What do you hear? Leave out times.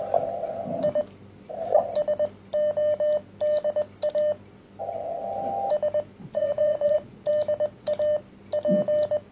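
Morse code keyed on a Weber Soda Pop single-band CW transceiver: a single steady tone switched on and off in dots and dashes, spelling out part of a contact ("RR FB FB ... HR RIG IS WEBER SODA POP, 5W 5W, BK"). Short patches of receiver hiss fill some of the gaps between words.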